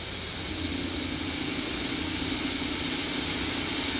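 Oxy-acetylene welding torch flame hissing steadily as it heats and welds thin sheet steel, growing slowly louder.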